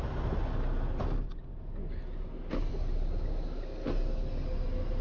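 Inside a Freightliner semi-truck's cab, the diesel engine and drivetrain run with a steady low rumble. Three sharp clicks or knocks come about one, three and four seconds in.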